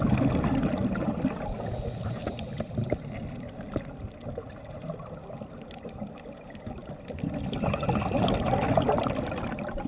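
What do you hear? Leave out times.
Scuba regulator underwater.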